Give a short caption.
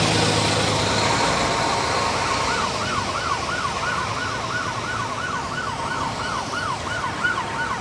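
New Jersey State Police car siren sounding a yelp.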